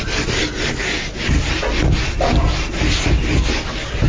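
A whiteboard being wiped clean with a duster in rapid back-and-forth rubbing strokes, with a few dull low thumps from about one and a half seconds in.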